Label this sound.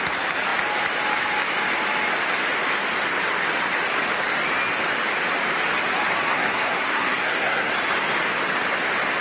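crowd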